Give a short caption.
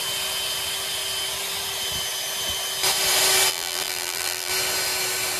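Electric drill running steadily with a constant whine as a 3/16 bit cuts down through a broken-off bolt in a flathead engine's cylinder head.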